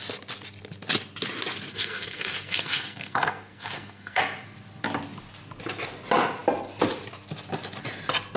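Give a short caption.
Cardboard being folded, taped and handled on a metal workbench.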